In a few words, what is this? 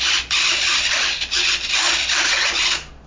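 servo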